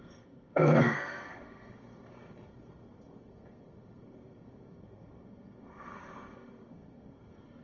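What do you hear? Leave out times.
A man's throat and breath noises while eating a superhot 7 pot scorpion pepper.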